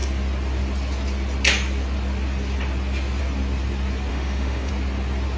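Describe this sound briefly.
Steady low hum of a running electric motor or fan.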